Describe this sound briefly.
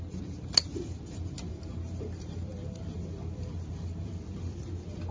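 Scattered light metallic clicks and clinks of small tools and steel parts on a Bosch in-line diesel injection pump being reassembled.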